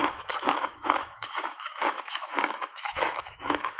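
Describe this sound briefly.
Reshaped ice coated in matcha powder and milk powder being chewed close to a lapel microphone.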